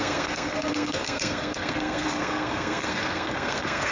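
Rope and gear being handled at a tree trunk: several sharp light clicks and rustles in the first two seconds, over a faint steady low hum that fades out near the end.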